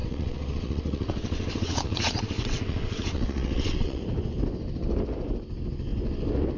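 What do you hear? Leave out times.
Quad bike engines running: the camera quad's single-cylinder Yamaha Grizzly 700 engine ticks over close by, while other quads rev as they ride over the dunes.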